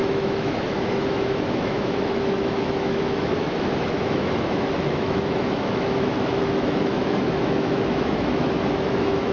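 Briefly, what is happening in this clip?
Processing machinery of a french fries production line running: a steady rushing noise with a constant mid-pitched hum.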